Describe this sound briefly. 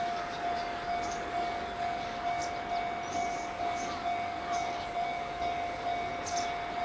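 Railway level-crossing alarm ringing as a train approaches.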